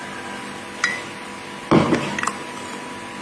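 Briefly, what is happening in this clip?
A plastic spoon knocks and clinks against a glass mug as sugar is stirred into hot tea to dissolve it. The clinks are scattered.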